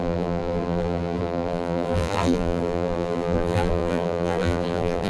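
Shallow river water flowing steadily over cobbles, with one sharp knock about two seconds in and a few fainter clicks over the next few seconds.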